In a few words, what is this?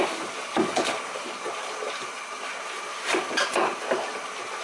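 knife chopping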